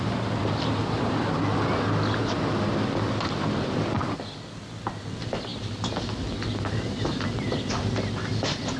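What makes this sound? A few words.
car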